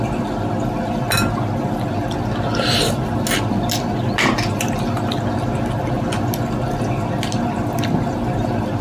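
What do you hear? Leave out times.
Scattered sharp clicks and taps of mussel shells being picked apart and handled with long fingernails over a glass bowl, over a faint steady hum.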